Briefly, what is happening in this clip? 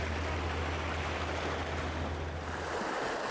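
Sea waves washing and breaking against a rocky shore.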